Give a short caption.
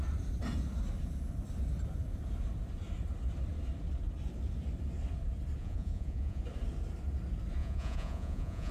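Freight train cars, covered hoppers and tank cars, rolling past at close range: a steady low rumble of steel wheels on rail, with scattered clicks and clanks as wheels cross rail joints.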